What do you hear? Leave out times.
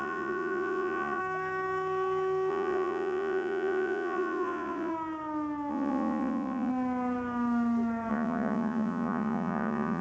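Air-raid siren wailing.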